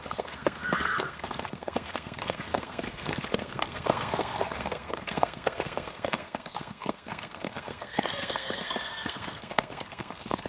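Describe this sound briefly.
Hooves of a herd of Lipizzaner mares and foals walking on a gravel path: a dense, irregular clatter of many hoofbeats.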